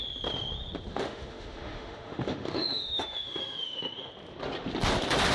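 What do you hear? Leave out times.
Two whistling fireworks, each a falling whistle, with a few scattered bangs.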